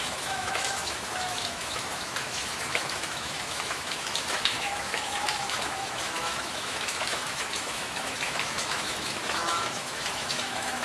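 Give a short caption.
Steady rain falling, an even hiss dotted with many separate drop hits.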